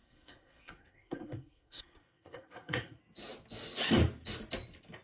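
Cordless driver whirring in several short trigger bursts as it drives a fixing into the edge of a PVC ceiling cladding panel, loudest a little past the middle, among scattered knocks and taps from handling the panel.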